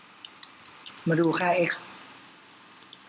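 Computer keyboard keys clicking as code is typed: a short quick run of keystrokes about half a second in, then two more clicks near the end.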